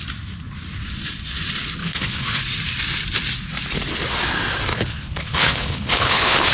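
Rustling of nylon camping gear as a backpack and a stuff sack are handled and set down in a tent, with a few sharp clicks and a louder burst of rustling near the end, over a steady low rumble.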